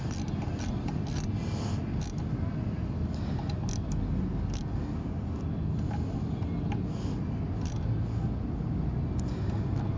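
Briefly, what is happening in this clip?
Ratchet wrench clicking in short, irregular runs as the pinch bolts on the motorcycle's captive fork leg are tightened onto the front axle, over a steady low background rumble.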